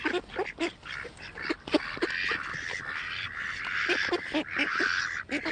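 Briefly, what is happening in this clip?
Flock of ducks quacking.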